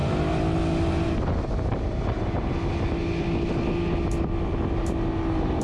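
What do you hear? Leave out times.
Motorboat engine running steadily under a heavy rush of wind and water noise.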